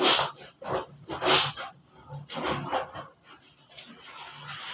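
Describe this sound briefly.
Wet, soapy clothes being scrubbed by hand in a plastic basin.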